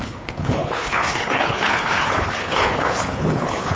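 Light, scattered applause from a small audience: irregular soft claps.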